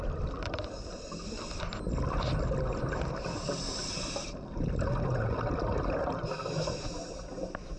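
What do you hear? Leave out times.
Scuba diver breathing through a regulator underwater.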